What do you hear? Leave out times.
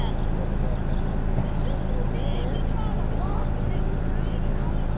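Steady low hum of idling vehicles.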